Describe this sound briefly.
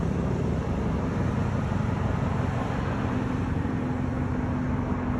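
City street traffic.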